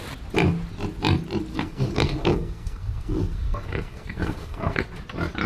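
Pigs grunting, a quick irregular run of short grunts one after another.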